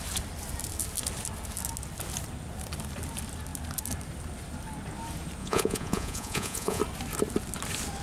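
Cast net rustling and crackling as it is handled on grass, with scattered small ticks and a few sharper knocks in the last third.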